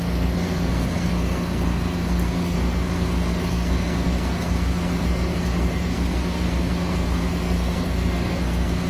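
Engine-driven welding machine running at a steady speed, an unbroken low hum.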